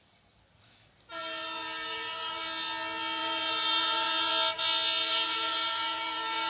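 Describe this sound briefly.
Diesel locomotive's horn, a chord of several steady tones, sounding as the train approaches.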